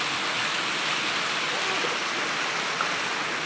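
Fast, shallow river running over rocks in white-water rapids: a steady rush of water.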